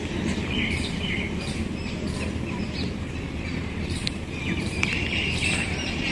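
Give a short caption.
Many small birds chirping and calling over a steady low outdoor background rumble.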